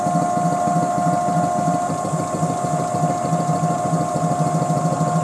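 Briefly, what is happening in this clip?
Tobu 8000-series train's underfloor electric air compressor, the older D3-FR type, running steadily: a fast low chugging from the pistons under a steady motor whine.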